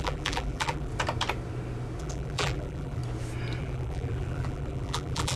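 Typing on a computer keyboard: a quick run of keystrokes in the first second and a half, a louder single key about two and a half seconds in, and two more near the end, over a low steady hum.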